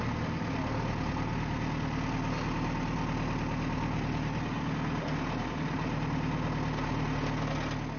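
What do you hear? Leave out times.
Trencher engine running steadily while the digging chain cuts through soil.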